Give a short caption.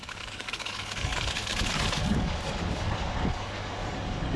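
Electric bucket hoist on a building site running with a steady low hum as it lifts a bucket of concrete, with scattered knocks and clanks.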